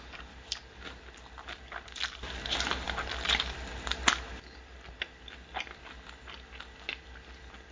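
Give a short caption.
Close-miked biting and chewing of a shrimp burrito, in several bouts of bites and chews with quieter stretches between.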